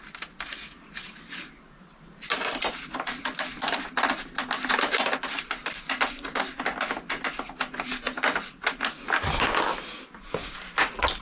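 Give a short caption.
Metal hand tools and sockets clinking and clattering as they are handled and set down.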